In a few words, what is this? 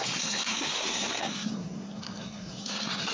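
water splash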